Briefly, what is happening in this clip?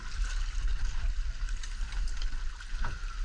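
Water sloshing against a fibreglass boat's hull over a low, uneven rumble.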